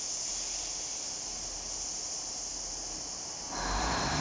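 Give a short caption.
British Rail Class 153 diesel railcar pulling away from the platform. A steady hiss starts at the outset.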